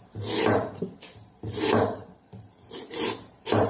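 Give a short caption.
Heavy cleaver chopping galangal on a thick wooden chopping block.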